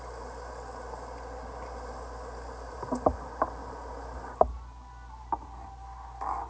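Bathroom tap running into the sink, then shut off a little past halfway with a sharp knock, the loudest sound here. A few knocks and clicks of things being handled at the sink come before and after it.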